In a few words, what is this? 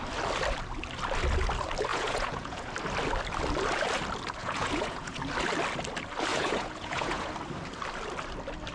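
wading water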